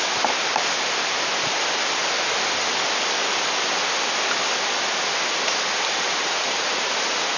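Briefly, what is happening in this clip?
Steady hiss of wind through the leaves of the forest trees.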